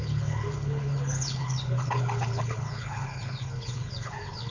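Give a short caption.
Chickens clucking.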